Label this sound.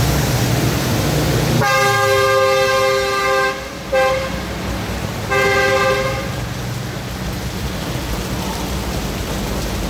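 car horn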